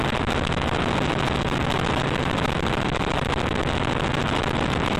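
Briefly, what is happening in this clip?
Helicopter in steady flight, heard from inside the cabin: a very loud, unbroken rotor and engine noise with a strong low hum under it.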